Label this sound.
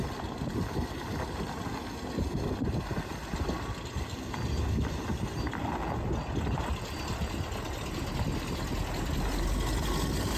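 truck engine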